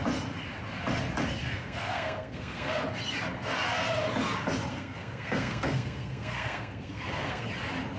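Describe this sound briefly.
Empty Sggnss-XL container flat wagons rolling slowly past at close range, their wheels clattering and knocking over the rail joints, with a few short wheel squeals.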